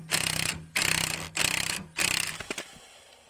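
DeWalt 20V cordless impact wrench hammering in about five short trigger bursts as it turns the screw of a rusted scissor jack, which presses on the tire to break the bead off the rim. The bursts stop about two seconds in and the sound fades out.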